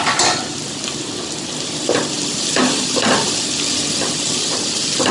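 Chopped shallots and dried red chillies frying and sizzling in a pan, with several scraping knocks of a wooden spatula against the pan as they are stirred.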